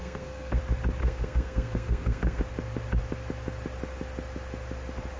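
Steady electrical hum with a fast, even ticking pulse of about eight ticks a second, and a run of low thumps from about a half to two and a half seconds in.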